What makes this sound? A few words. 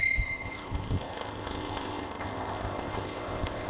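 outdoor ambience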